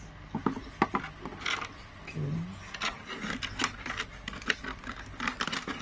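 Handling noises: a string of small clicks, taps and scraping rustles as a metal cigarette holder and its white plastic packaging tray are handled and taken apart.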